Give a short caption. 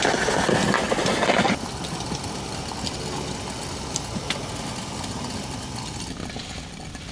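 Water boiling in a glass kettle of tea on a camping gas stove, a busy bubbling with many sharp pops and crackles over the burner's steady hiss.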